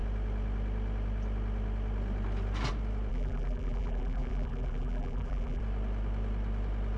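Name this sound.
skid steer engine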